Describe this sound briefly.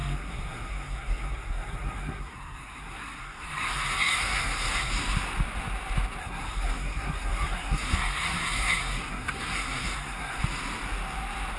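Wind rushing over a camera microphone while skiing downhill, with the hiss of skis sliding over packed, groomed snow.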